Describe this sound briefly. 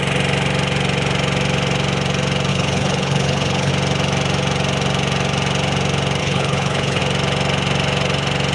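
A small wooden boat's engine running steadily at an even pitch under way.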